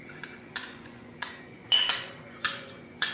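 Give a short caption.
A metal spoon clinking and tapping against bowls as thick mayonnaise is scooped and knocked off into a glass mixing bowl, about eight sharp clinks at an uneven pace.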